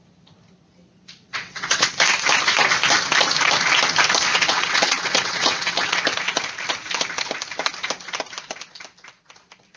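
Audience applauding. It starts abruptly about one and a half seconds in and thins out to a few last claps before stopping.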